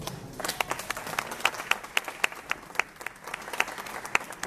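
A small audience applauding, with one nearby person's claps standing out, even and at about four a second, over the rest.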